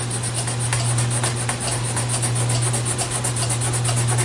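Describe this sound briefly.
Colored pencil shading back and forth on paper.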